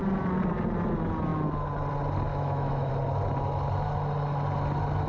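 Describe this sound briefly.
Racing kart engine running hard.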